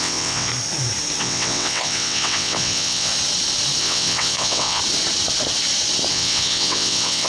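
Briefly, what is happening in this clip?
A steady, high-pitched drone of forest insects, with rustling and scattered sharp snaps of footsteps moving through leaf litter and undergrowth.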